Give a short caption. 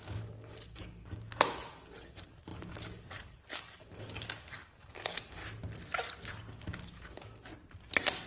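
Hands squeezing and kneading a large lump of glossy, glitter-filled slime with clay mixed in, giving irregular crackles and pops as the air pockets burst.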